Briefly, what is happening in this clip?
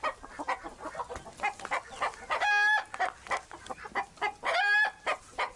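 Hen cackling.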